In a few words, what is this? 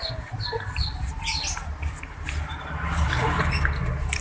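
otter pup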